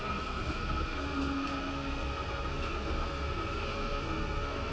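Yurikamome rubber-tyred automated guideway train running at steady speed, heard from inside the front car. It gives an even tyre-and-running noise with a few steady held tones, and faint clicks now and then.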